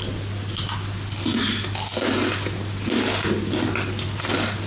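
A person chewing a crunchy biscuit: irregular dry crunches, the loudest about three seconds in.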